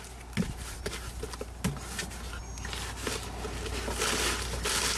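Cardboard box being opened by hand: flaps and packing material rustling and scraping, with a few light knocks in the first two seconds and denser rustling near the end, over a steady low background rumble.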